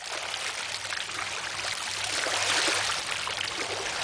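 Small waves washing in over a pebble beach, water trickling and fizzing among the stones, swelling about two and a half seconds in and again near the end.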